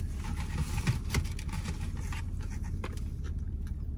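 Chewing and small mouth clicks of someone eating, over a steady low hum inside a car's cabin.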